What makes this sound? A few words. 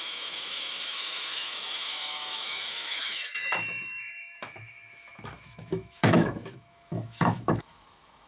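circular saw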